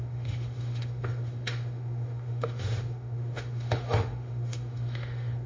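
Cardstock pieces being handled and pressed down by hand: scattered light taps and paper rustles over a steady low hum, with the sharpest taps about four seconds in.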